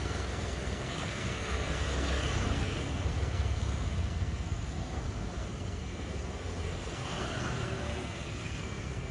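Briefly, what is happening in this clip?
Road traffic passing outside, a continuous low rumble that swells and fades as vehicles go by.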